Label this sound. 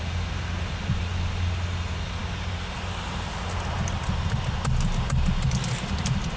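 keyboard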